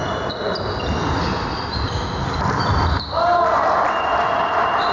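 Indoor volleyball play: players' shoes squeaking on the court floor amid voices echoing in a sports hall. A louder shout or call rises a little past halfway.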